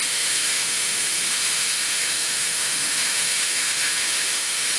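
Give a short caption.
Pulsed 20 W MOPA fiber laser marking granite.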